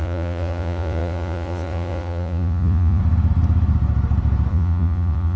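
ATV engine running at low revs with a steady rapid putter as the quad crawls up a steep, rocky trail. The engine grows louder about halfway through.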